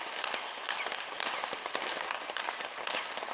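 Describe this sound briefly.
New Year fireworks going off all around: a constant crackle with many sharp firecracker and rocket bangs.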